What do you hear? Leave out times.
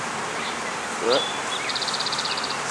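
Honeybees from an opened hive buzzing as a steady, even hum, with frames covered in bees being lifted out of the box.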